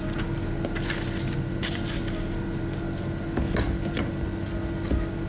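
Paper and cardboard being handled: a sheet of paper rustles about two seconds in, and a few sharp knocks against the box come just before four seconds in, over a steady low hum.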